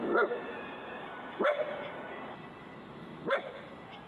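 A dog barking: four short, single barks, two close together at the start, then one a little later and a last one near the end.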